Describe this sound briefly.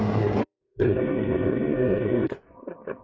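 Road and wind noise of a moving minibus heard from inside, with a low engine hum underneath.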